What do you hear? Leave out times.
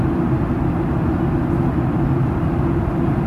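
Steady cabin noise of an airliner in flight: a constant low drone of engine and airflow noise that does not change.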